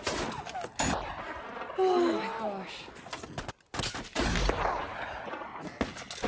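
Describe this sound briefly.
Movie-soundtrack firefight: many rapid rifle shots in quick succession.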